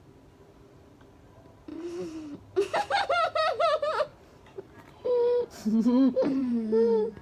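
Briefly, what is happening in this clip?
Girls giggling and laughing in bursts.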